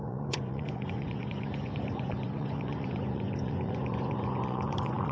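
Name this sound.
fishing reel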